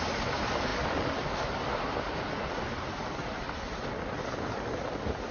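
Steady rumble of a car on the move, tyre and engine noise, easing a little in the second half.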